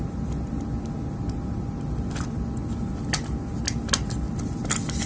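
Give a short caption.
Scattered clicks, taps and light clattering of plastic and metal console parts being handled and fitted together.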